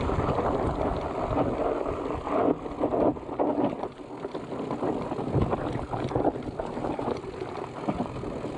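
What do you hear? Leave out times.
Bicycle riding over a rough dirt trail: tyres crunching and the bike rattling over bumps, with wind on the microphone.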